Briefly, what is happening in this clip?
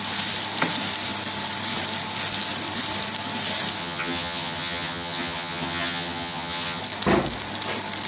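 Onion fried rice sizzling in hot oil in a frying pan as it is stirred with a wooden spoon.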